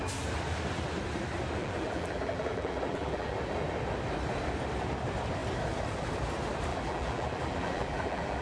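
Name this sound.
freight train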